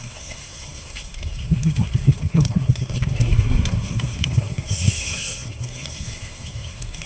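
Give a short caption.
Scuba regulator breathing heard underwater.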